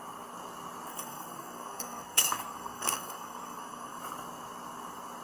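A metal teaspoon clinking sharply twice, about two-thirds of a second apart, a little before the middle, with a few fainter clicks around them, over a steady room hum.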